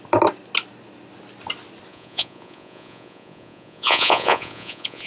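Paper pages of a picture book being handled and turned: a short rustle about half a second in, a few faint ticks, then a cluster of crisper page flicks and rustles from about four seconds in, with near quiet between.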